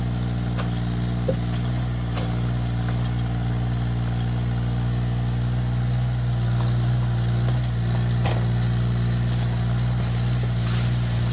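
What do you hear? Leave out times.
Mini excavator engine running at a steady pitch, with a few short sharp knocks from the machine at work.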